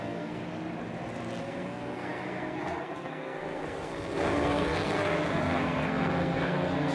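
A steady engine drone with a hum of several fixed tones, growing louder about four and a half seconds in.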